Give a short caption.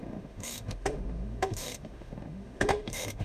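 Ratchet wrench clicking in short, irregular strokes as it cranks a suction-cup windshield cut-out winder, reeling the cutting line through the windshield's urethane bead.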